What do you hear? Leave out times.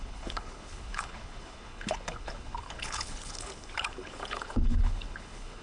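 Canoe paddling: the paddle dipping and splashing with drips and small knocks, and two low thumps.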